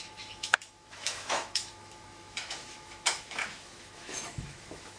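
Irregular metallic clicks and knocks of tools and parts being handled at a dirt bike's front wheel axle, with a duller thump about four seconds in, over a faint steady hum.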